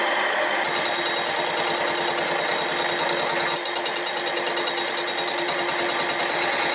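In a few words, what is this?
slitting saw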